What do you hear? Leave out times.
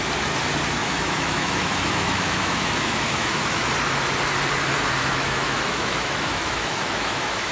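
Dump truck's engine running as it drives past through knee-deep floodwater.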